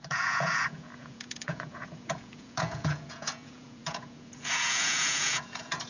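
Espresso machine being used: two hissing spurts of about a second each, a short one near the start and a steadier, louder one about four and a half seconds in, among sharp clinks and clicks of a cup and spoon being handled at the machine.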